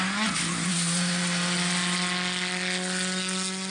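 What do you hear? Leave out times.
Rally car engines held at high, steady revs as the cars pass, in a run of short clips of different cars.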